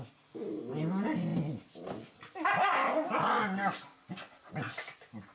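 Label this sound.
dog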